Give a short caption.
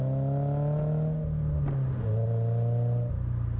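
2022 Subaru BRZ's 2.4-litre flat-four engine running through an HKS Spec L cat-back exhaust while the car accelerates through the gears: the pitch climbs on each pull and drops back at each upshift.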